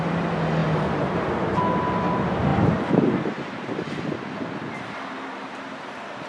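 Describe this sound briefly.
Road traffic.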